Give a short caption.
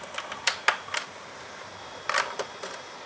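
Steady hiss of the Cooler Master Notepal L1 cooling pad's single 160 mm fan running, broken by several sharp plastic clicks and knocks as the pad and laptop are handled.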